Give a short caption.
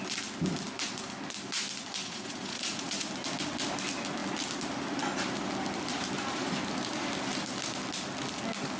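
Charcoal grill crackling under a salt-crusted alligator gar, a steady stream of sharp irregular pops and crackles from the burning coals and heated salt crust.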